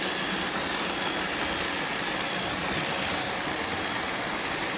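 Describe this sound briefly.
Several robot vacuums, iRobot Roombas among them, running together.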